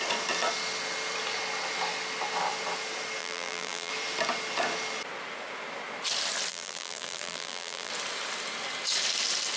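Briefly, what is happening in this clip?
Hot oil sizzling in a cast-iron kadai as moong dal fritter balls deep-fry.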